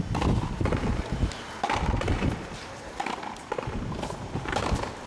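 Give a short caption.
Frontenis rally: the rubber ball smacking off strung rackets.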